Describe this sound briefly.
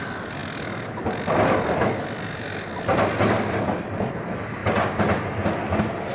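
Melbourne tram rolling along its track, its wheels clattering over the rails in a series of irregular bursts.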